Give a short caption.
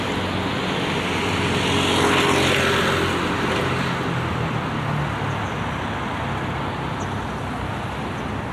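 A motor vehicle passing by on a city street over a steady background of distant traffic.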